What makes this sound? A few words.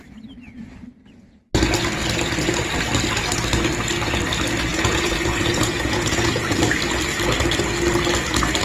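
bathtub filling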